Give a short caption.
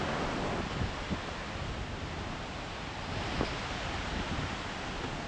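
Rushing creek water tumbling over rocks: a steady roar of whitewater rapids.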